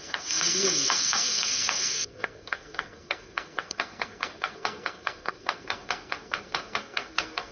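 Knife chopping an onion on a plastic cutting board, in even sharp strokes about four a second. Before the chopping starts, a loud steady hiss lasts about two seconds.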